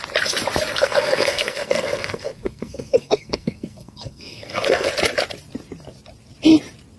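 Cat lapping water from inside a plastic tub: soft wet laps and slurps in scattered clusters, with faint sloshing of the water.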